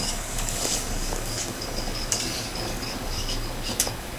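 Banana pancake batter cooking in an oiled nonstick pan, with faint crackling, many short high chirps and a low steady hum. A sharp click comes near the end.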